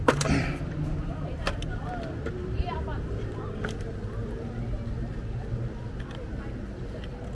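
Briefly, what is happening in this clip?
Electric scooter rolling along a city sidewalk: a steady low rumble from its wheels on the pavement and wind.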